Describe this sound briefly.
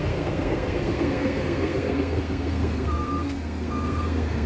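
Heavy diesel earthmoving machinery running steadily.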